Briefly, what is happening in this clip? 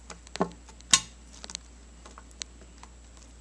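Homemade glue-and-laundry-detergent slime being kneaded and pressed by hand on a glass tabletop: irregular small sticky clicks and pops.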